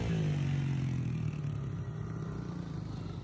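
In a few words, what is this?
dirt bike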